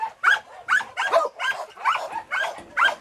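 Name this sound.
dog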